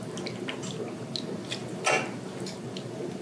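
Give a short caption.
Broth dripping and splashing as chicken bones and bits are lifted out of a roasting pan of broth and dropped into a bowl.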